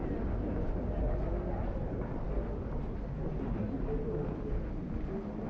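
Outdoor street ambience: a steady low rumble with faint voices of people nearby.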